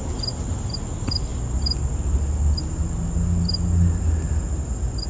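Insects trilling steadily in a high, even drone, with short higher chirps repeating at uneven intervals. A low rumble swells in the middle.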